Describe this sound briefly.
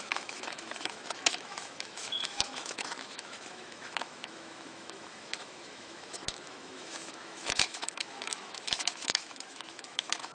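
Origami paper being handled and creased by hand into inside reverse folds: scattered crinkles and crackles of the sheet.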